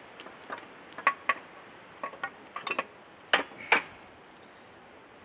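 Metal tools and parts clinking and tapping together in about a dozen sharp, irregular strikes, a few of them ringing briefly; they stop about three and a half seconds in.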